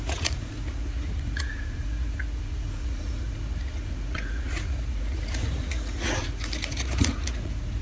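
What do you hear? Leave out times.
Hand work on a leather boot with needle-nose pliers: irregular sharp metallic clicks and clinks of the tool against the boot's lace hooks and eyelets, with leather handling noise.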